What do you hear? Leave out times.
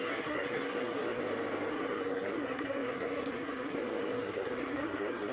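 1999 Honda CBR600 F4's inline-four engine idling.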